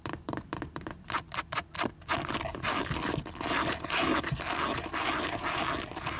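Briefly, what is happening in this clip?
Long fingernails tapping quickly and scratching on a Chevrolet steering wheel's textured airbag cover and bowtie emblem: rapid, uneven clicking taps with stretches of scratching in between.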